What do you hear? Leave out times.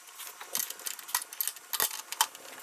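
Hand tools ticking and clinking against steel in quick, irregular sharp strokes as a nut is worked off the bolt of the bracket that holds the hydraulic pressure line.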